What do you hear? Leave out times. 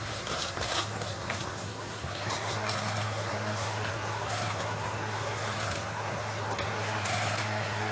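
Puppies jostling and mouthing on a hard concrete floor: scattered quick clicks and scratches of claws and teeth over a steady low hum.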